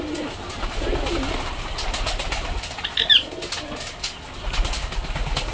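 A flock of domestic pigeons cooing, low wavering calls overlapping throughout, with scattered light clicks and one brief high squeak about three seconds in.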